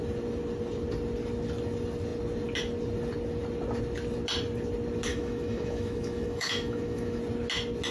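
A metal utensil clinking and scraping against a ceramic dinner plate while scooping up food, about half a dozen short, sharp clinks spread over the last few seconds. A faint steady hum runs beneath.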